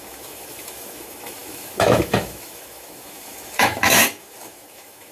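Cookware clatter in two short bursts, about one and a half and three and a half seconds in: a fork and a glass pot lid knocking against a pot of boiling potatoes as the lid is set back on.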